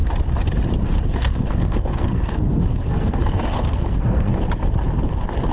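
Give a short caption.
Mountain bike ridden fast down a rough dirt singletrack: a steady rush of wind on the microphone over the constant rattle and clatter of the bike's chain and frame and the tyres on dirt and stones.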